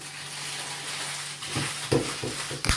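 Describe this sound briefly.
Dry, fibrous coconut husk crackling and tearing as a metal tool pries it away from the shell. The sound builds to its loudest tearing.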